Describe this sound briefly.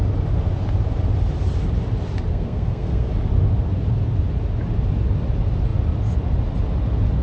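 Steady low rumble of a car driving, road and engine noise heard from inside the cabin.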